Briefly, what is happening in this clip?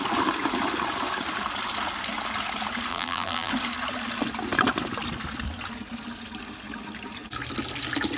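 A 1920 Vitrite Devoro toilet flushing.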